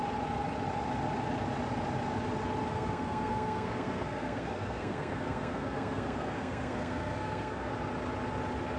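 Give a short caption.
Heavy diesel truck machinery of a concrete pour, a concrete pump truck and a ready-mix mixer truck, running steadily with a constant drone and a steady whine.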